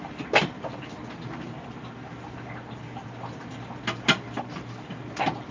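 Serving utensil knocking and clinking against a rice cooker's inner pot as rice is scooped out. There are about five sharp knocks, two near the start and three in the second half, over a low steady hum.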